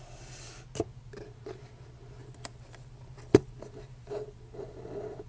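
Fingernails tapping and clicking on the plastic lid of a paper coffee cup and its green splash stick: a scattering of sharp, separate clicks, the loudest about three seconds in.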